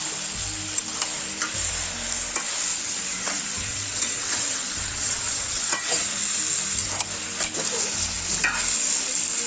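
Chicken pieces and spice paste sizzling in hot oil while being stirred and sautéed, with scattered clicks and scrapes of the stirring utensil.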